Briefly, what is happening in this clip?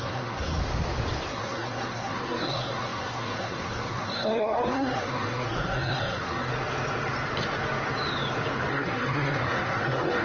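Roadside ambience.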